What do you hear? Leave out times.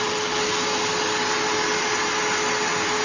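Carpet extraction vacuum running steadily, with a steady whine, pulling rinse water out of the carpet and pad through a hand extractor tool held flat on the carpet.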